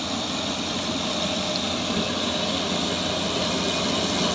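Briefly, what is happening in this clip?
Case IH sugarcane harvester running steadily as it cuts cane and blows it into a ten-wheel truck driving alongside, the truck's engine running with it. The noise grows steadily louder as the machines come closer.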